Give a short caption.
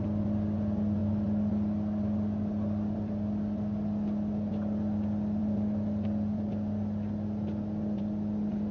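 A vehicle engine running steadily at low speed: a low, even hum that slowly grows a little quieter.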